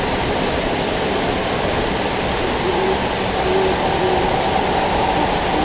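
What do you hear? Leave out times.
Owls hooting in the background.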